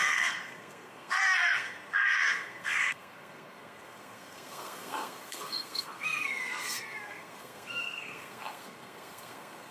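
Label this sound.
bird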